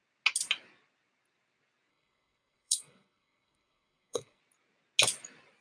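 Clicks and clinks from a BMX bike's crank arm being fitted back onto its spindle: a quick cluster about half a second in, then three single clicks a second or so apart.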